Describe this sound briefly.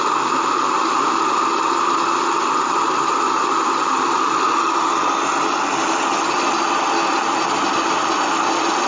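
Waldner BioTech Single electric grain mill running steadily, grinding white rice into flour: an even, unbroken motor-and-grinding noise.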